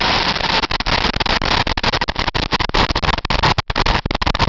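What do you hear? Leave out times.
Motorcycle riding at road speed, heard through a bike-mounted camera's microphone: loud, distorted engine and wind noise.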